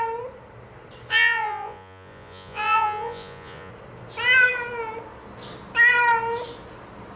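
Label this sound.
cat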